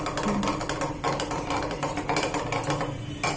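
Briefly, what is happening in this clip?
Metal kitchen pots and utensils clinking and scraping: a couple of sharp knocks.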